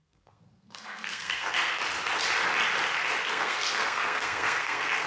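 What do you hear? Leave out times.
Audience applauding.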